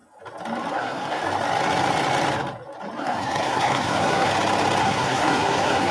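Bernina sewing machine stitching a seam at a steady speed, stopping briefly twice: just after the start and about two and a half seconds in.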